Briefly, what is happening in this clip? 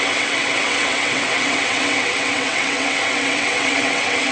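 CNC Tensilkut III router spindle running at high speed while its two-flute bit mills a tensile specimen out of a poplar board: a steady, loud, high-pitched whir with cutting noise.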